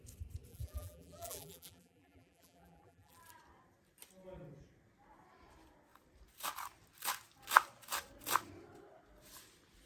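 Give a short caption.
A kitchen knife chopping fresh herbs on a wooden cutting board.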